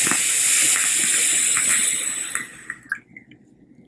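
Long draw on a rebuildable dripping atomizer fitted with clapton coils: a steady hiss of air through the airflow with the coils sizzling and crackling as they vaporise e-liquid, lasting about three seconds and ending with a few last pops.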